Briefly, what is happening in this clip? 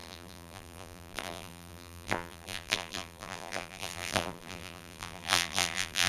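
Crinkling and rustling of a cross-stitch kit's plastic and cardboard packaging as it is opened by hand and its glossy cover is lifted off. The handling is irregular.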